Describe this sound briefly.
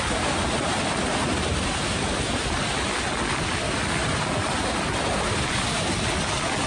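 Heavy storm surf: rows of waves breaking and foam washing in, a continuous rushing noise.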